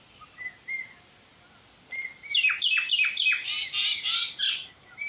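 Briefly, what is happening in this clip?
Birds chirping and calling in scattered bursts.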